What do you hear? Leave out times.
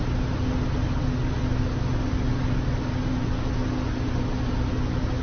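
Steady low electrical hum under a constant hiss, with no bird calls.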